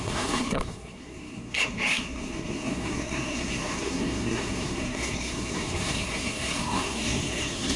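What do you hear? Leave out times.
Milk streams from hand-milking a cow hissing into a steel pail.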